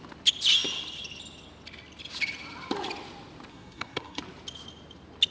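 Tennis rally on a hard court: racket strikes and ball bounces as a series of sharp pops about a second apart, with high squeaks from the players' shoes.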